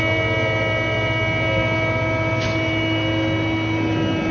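Glider launch winch engine running steadily, with a constant hum of several tones over a low rumble, as the launch cable falls away after the glider has released. A single sharp click comes about two and a half seconds in.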